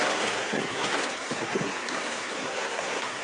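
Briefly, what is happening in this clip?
Toyota truck driving slowly over a rough dirt trail, heard from inside the cab: a steady rush of engine and tyre noise with scattered knocks and rattles as it jolts over the ground.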